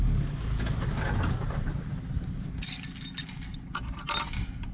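A vehicle engine running with a low, steady rumble that drops in level just after the start. There are two short bursts of metallic jangling and clinking, about three and four seconds in.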